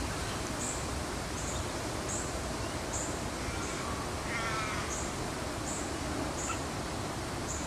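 Steady outdoor background hiss, with a bird calling once, briefly, about halfway through, and faint high chirps repeating a little more often than once a second.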